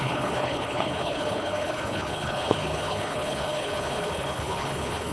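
Steady electric hum of a Millport knee mill running, with its spindle motor and drive turning. There is a single sharp click a little before the middle.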